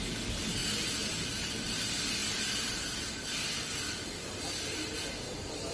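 Light-rail tram running along the track, heard from inside the passenger car: a steady low rumble under a rushing hiss of wheels on rails, with a brief dip about three and a half seconds in.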